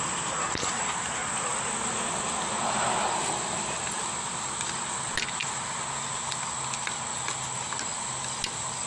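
Flathead screwdriver working a screw inside a Mossberg 500 shotgun's receiver through the ejection port: scattered sharp metal clicks of the tip against the screw and receiver, one about half a second in and several between about five and a half and eight and a half seconds in, over a steady hiss.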